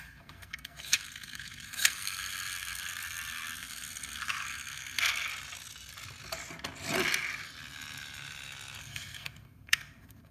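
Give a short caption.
Small plastic toy police truck.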